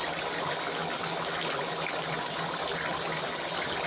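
Chicken heart curry gravy bubbling steadily at a simmer in a metal kadai, with faint pops of bursting bubbles over a low steady hum.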